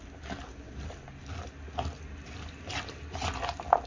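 Silicone spatula stirring an oil-dressed salad of diced beetroot, carrot, cucumber and avocado in a bowl: faint, irregular wet squishing strokes, about six over four seconds.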